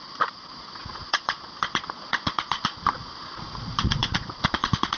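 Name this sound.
hammer and chisel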